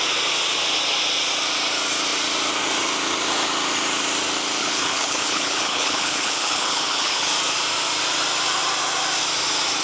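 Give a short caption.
High-pressure hot-water jet from a 15-degree nozzle hissing steadily as it blasts grease and mud off a steel excavator boom, with the pressure washer's 14 HP Kohler Command Pro gasoline engine running steadily underneath.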